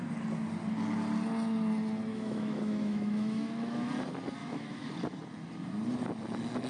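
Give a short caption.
Several drift cars' engines revving hard, their pitch rising and falling again and again as they slide through the corners.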